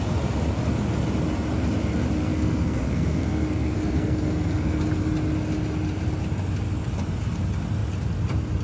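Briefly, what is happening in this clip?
Tractor engine running steadily, a low drone with a faint humming tone that comes and goes.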